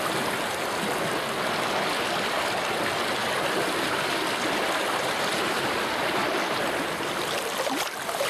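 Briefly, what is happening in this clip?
Rain-swollen mountain stream rushing fast over and around stones, a steady, even roar of turbulent water.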